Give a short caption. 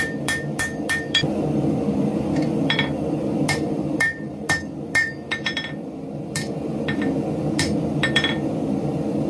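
Hand hammer striking red-hot file steel on an anvil, partly over the horn, to draw out and radius the bar. It comes in runs of quick blows with short pauses, each blow ringing.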